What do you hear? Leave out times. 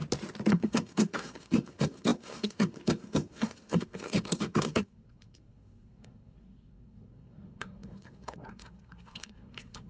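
Hands pressing, kneading and squeezing slime, giving rapid crackling clicks and pops of trapped air bubbles.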